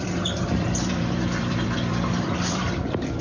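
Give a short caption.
Steady hum of an M7 electric railcar heard from inside its small restroom, with scattered knocks and rattles.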